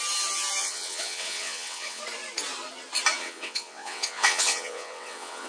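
Angle grinder cutting through steel rebar with a steady hiss that fades after about a second. This is followed by several sharp metal clanks, the loudest near the middle, as the grinder and bar are set down and handled.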